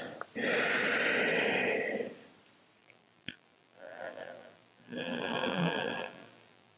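A woman's slow, deep breathing, heard close up: two long breaths about four seconds apart, with fainter, shorter ones between them, and a single small click about halfway through.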